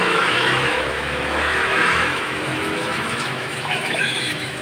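A wide pan of noodle soup boiling hard, a steady bubbling hiss. A low rumble from the phone being moved sits under it in the first two seconds.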